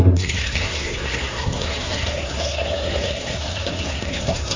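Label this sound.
water tap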